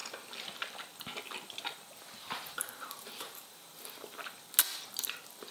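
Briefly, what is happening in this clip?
Close-miked eating of chicken wings: biting into the meat and chewing, with irregular wet mouth smacks, and fingers being sucked clean of sauce.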